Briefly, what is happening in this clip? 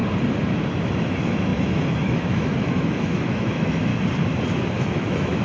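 A mixed freight train's covered hoppers and tank cars rolling past: a steady rumble of steel wheels on the rails, with light clicking.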